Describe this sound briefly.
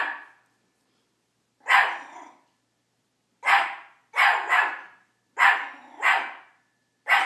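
Miniature pinscher barking at its own reflection in a fireplace's glass door: short, sharp barks in clusters of one to four.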